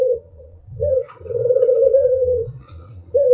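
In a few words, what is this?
dove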